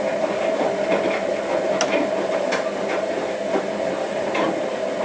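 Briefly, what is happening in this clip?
Steady hiss of falling rain.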